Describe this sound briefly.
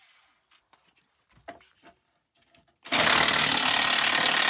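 Cordless impact wrench running in two bursts on a bolt under a pickup truck, loosening the step-bar mounting bolts.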